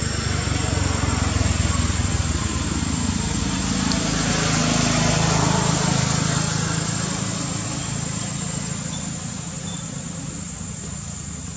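Steady high-pitched drone of insects (crickets or cicadas), over a low rumble that swells and fades in the middle.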